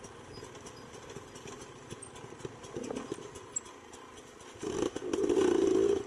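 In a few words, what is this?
dirt bike engine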